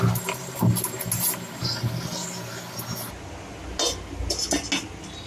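Stainless-steel idli plates knocking lightly as the stand is set into the pan, then a glass lid clinking sharply a few times against the metal as it is put on, about three and a half and four and a half seconds in.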